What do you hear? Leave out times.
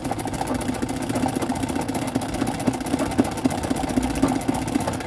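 Treadle-driven straight-stitch sewing machine running steadily, its needle stitching fast in an even clatter while doing freehand embroidery fill stitches.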